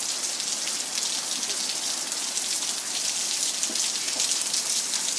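Heavy rain falling steadily: a dense, even hiss with scattered ticks of nearby drops.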